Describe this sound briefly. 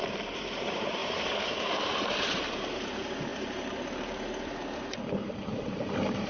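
Audi Q7 SUV crawling over gravel and loose rocks, its tyres crunching and crackling on the stones over the running engine.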